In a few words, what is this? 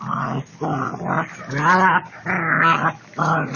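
puppy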